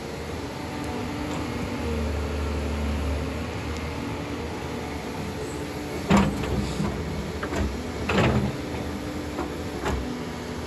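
Diesel engine of a Doosan excavator running steadily. Sharp knocks sound over it, loudest about six and eight seconds in, with a few lighter ones later.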